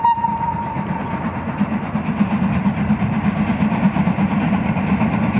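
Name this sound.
steam train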